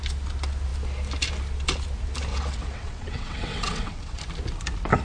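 Scattered light clicks and rattles of a GFCI receptacle and its stiff electrical wires being handled and pulled out of the wall box, with one sharper click near the end.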